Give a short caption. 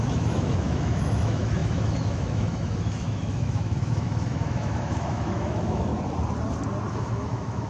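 A motor vehicle's engine running steadily.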